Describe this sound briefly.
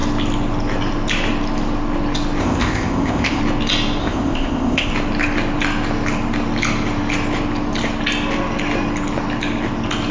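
A person eating rice and curry with his hand: chewing and mouth sounds, with many irregular small clicks and smacks, over a steady low hum.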